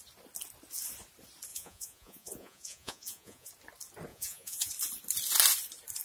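Goats browsing on leafy branches: a busy run of leaf rustling and small crunching bites, with one louder rustle of the branches about five and a half seconds in.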